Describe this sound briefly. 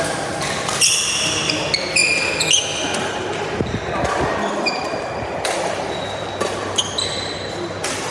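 Doubles badminton rally in a large echoing hall: sharp racket strikes on the shuttlecock and thuds of footsteps, with many short shoe squeaks on the court floor. Voices call out between shots.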